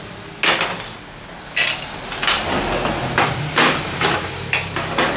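Irregular sharp knocks and clatters, about eight of them spread over several seconds, from wooden crate parts and tools being handled.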